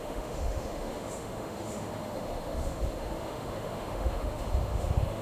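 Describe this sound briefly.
Steam locomotive running toward the listener from a distance, heard as a steady low rumble. Short bird chirps come and go throughout.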